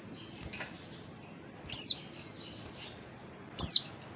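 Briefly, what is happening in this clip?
Female white-eye (pleci) calling.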